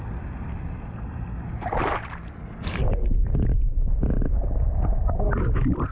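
Water splashing and sloshing close to the microphone as a peacock bass held at the surface is let go, getting louder and busier from about three seconds in.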